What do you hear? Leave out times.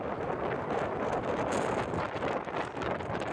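Wind buffeting a handheld camera's microphone outdoors: a loud, rumbling rush that swells and dips unevenly.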